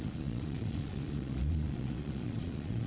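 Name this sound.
hum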